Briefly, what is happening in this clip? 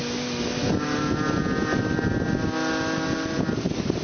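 Inside the cabin, a 2006 Mini Cooper S John Cooper Works' supercharged 1.6-litre four-cylinder runs hard in third gear under race load.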